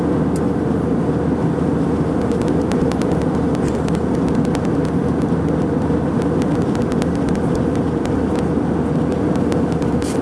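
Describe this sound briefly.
Steady low rumble of a jet airliner's cabin in cruise flight: engine and airflow noise heard from a window seat.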